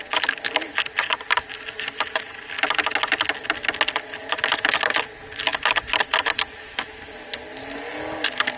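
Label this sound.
ratchet wrench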